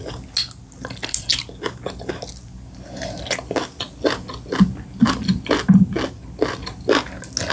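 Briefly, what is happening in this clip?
Eating sounds: wet chewing and lip smacks with sharp, irregular crunching bites, as pieces from a bitterleaf soup are eaten by hand.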